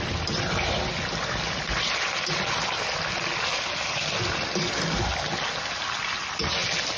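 Pork curry sizzling gently in a metal kadai as a metal spatula stirs and scrapes through it, with a few sharp clicks of the spatula against the pan. The pork is frying in the oil it has released, with ginger-garlic paste being mixed in.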